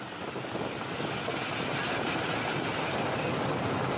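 Wind buffeting the microphone over the rumble of a wooden cart being towed at speed behind a truck, growing steadily louder.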